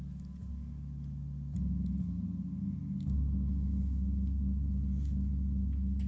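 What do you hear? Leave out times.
38-inch Paiste Earth Year planet gong, tuned to C sharp (136.10 Hz), played with a soft felt mallet.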